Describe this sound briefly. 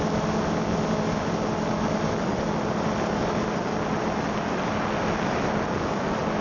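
DJI Phantom 2 quadcopter's motors and propellers running in flight, heard close up through the camera it carries: a steady rushing of propeller wash over a low hum.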